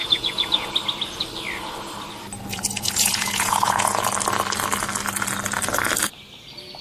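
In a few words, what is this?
pouring liquid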